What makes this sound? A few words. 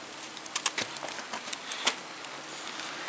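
dog claws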